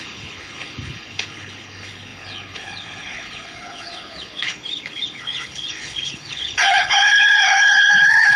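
A rooster crowing once: a long, loud call of about two and a half seconds, beginning about six seconds in. Before it, chickens clucking faintly.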